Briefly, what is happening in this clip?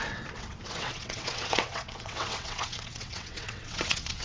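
Plastic wrapping on a Funko Soda can crinkling and being torn off by hand, with irregular crackles and a few sharper snaps.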